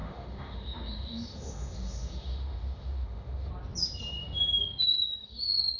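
A caged caboclinho, a small Sporophila seedeater, singing: a run of short, high whistled notes, some sliding down, and then louder, clearer whistles in the second half, over a steady low rumble.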